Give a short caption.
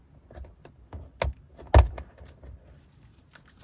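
Scattered clicks, clinks and rustles of small objects being handled.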